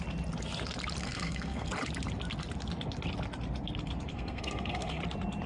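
Mute swan and cygnets dabbling for seeds in shallow water, their bills sifting and splashing at the surface with a rapid run of small clicks and one louder click about two seconds in.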